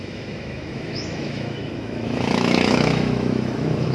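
A motor vehicle passing by on the street: its engine grows louder about two seconds in, is loudest near three seconds, then eases off. A short high chirp comes about a second in.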